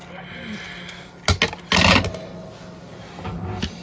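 Scissors and a small paper box handled on a craft mat while ribbon ends are trimmed: a faint rustle, two short clicks about one and a half seconds in, then a louder clatter at about two seconds.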